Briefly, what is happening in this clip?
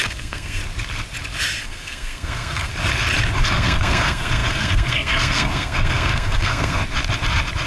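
A child's small plastic snow shovel scraping and crunching into a snowbank in short, irregular strokes.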